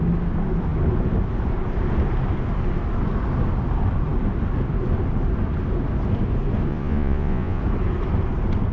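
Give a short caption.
Road traffic passing on the road beside the cycle path: a steady wash of tyre and engine noise.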